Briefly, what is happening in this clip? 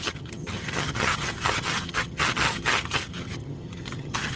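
Deer Stags leather loafers stomping on and grinding a pile of dry cereal flakes with raisins on concrete: repeated crunching and gritty scraping as the flakes are crushed fine underfoot.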